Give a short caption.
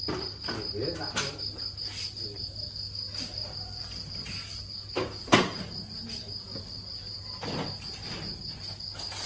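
Insects chirring steadily at a high pitch, with a low hum beneath and a few sharp taps.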